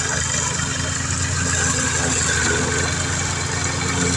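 Walk-behind lawn mower running steadily as it cuts through tall, thick grass, getting a little louder in the first second.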